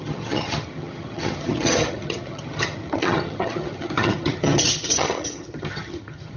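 Irregular metallic clinks and knocks of a socket wrench and long extension being fitted and worked on an engine mount bolt in a car's engine bay. The loudest knocks come about a third and two thirds of the way through.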